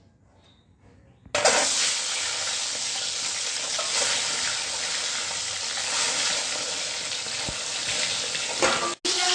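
Boiled eggs dropped into hot oil in a kadai, sizzling and spattering. The sizzle starts suddenly about one and a half seconds in and then runs on steadily as the eggs fry.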